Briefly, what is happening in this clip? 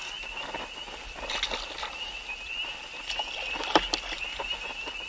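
Spinning reel being cranked and rod handled in a kayak while a hooked largemouth bass is played in.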